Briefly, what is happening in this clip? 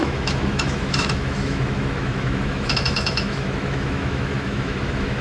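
Steady low hum of an electric box fan running off a portable power station, with a few sharp plastic clicks and a quick rattle of ticks from a charging cable being plugged into a flashlight and the flashlight handled.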